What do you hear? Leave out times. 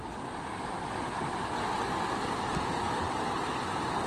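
Havasu Creek rushing over small rocky cascades and rapids.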